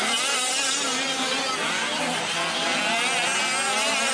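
Several 1/5-scale gas RC trucks running their small two-stroke engines in a race, the overlapping engine notes rising and falling as the drivers work the throttle.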